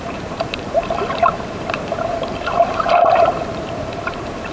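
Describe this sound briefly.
Underwater ambience picked up by an action camera in its waterproof housing over a coral reef.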